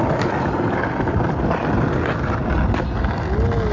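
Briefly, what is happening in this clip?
Skateboard wheels rolling over stone-tiled paving with a steady rumble, and a few sharp clacks of the board hitting the ground during a freestyle trick.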